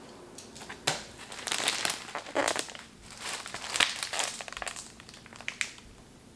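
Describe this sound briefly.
Crinkly plastic food packaging and a cardboard shipping box being handled, in short rustling bursts.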